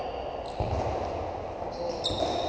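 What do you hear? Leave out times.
Players' trainers squeaking on a sports-hall floor in several short, high-pitched chirps.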